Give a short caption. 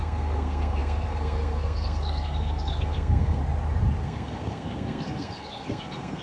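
Small birds chirping and singing.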